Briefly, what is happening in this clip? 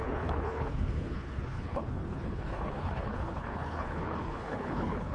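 Motor scooter riding on a road, heard from on board.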